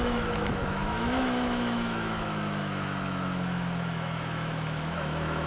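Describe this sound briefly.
Yamaha YZF R125's 125 cc single-cylinder four-stroke engine at high revs, heard from on board the bike.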